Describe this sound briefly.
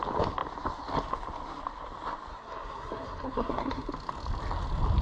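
Mountain bike riding fast down a dirt singletrack: tyres rolling over dirt and dry leaves.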